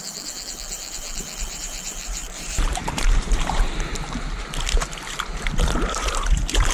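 Water splashing as a hooked trout thrashes at the surface and is drawn toward a landing net: a faint hiss at first, then irregular sharp splashes and sloshing from about two and a half seconds in.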